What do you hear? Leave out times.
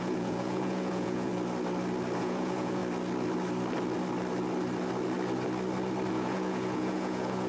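The Spirit of Goodyear blimp's twin piston engines and propellers, heard from inside the gondola as a loud, steady drone of several even tones.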